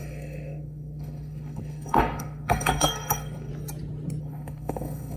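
A sharp knock, then a quick run of clinks with short ringing: a metal fork and measuring spoon tapping against a ceramic mixing bowl as sticky peanut butter is scraped off into it.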